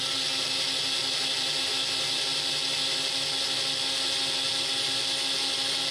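Countertop blender running steadily, blending berries with honey and water into juice: an even motor hum with a whir over it.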